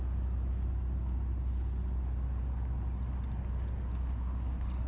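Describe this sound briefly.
City street ambience: a steady low rumble of road traffic, with a few faint ticks.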